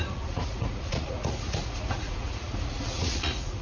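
Heavy cleaver chopping cooked chicken on a thick wooden chopping block. Sharp knocks come about three a second for the first two seconds, then a few more spaced out.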